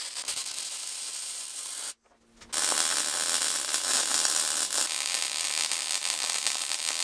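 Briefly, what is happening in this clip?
MIG welding on sheet-steel brackets.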